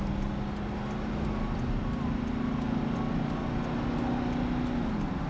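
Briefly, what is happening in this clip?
Steady engine and road noise from a moving car.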